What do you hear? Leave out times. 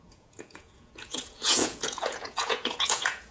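Wet, close-up biting and chewing of sauce-coated grilled small octopus (nakji horong-i) wrapped in green-onion kimchi.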